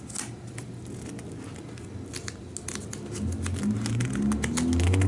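Plastic pocket sheets of a trading-card binder crinkling and clicking as the page is handled and turned, with a low rubbing rumble from about halfway through.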